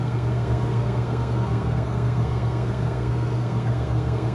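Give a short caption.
A fan running steadily: a low, even hum with a hiss over it.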